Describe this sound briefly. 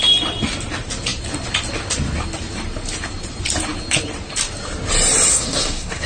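Close-up eating sounds of people eating duck curry and rice with their hands: chewing and lip-smacking, with many short soft clicks and a few louder wet smacks.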